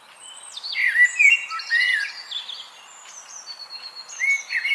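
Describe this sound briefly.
Wild birds chirping and singing over a faint steady hiss.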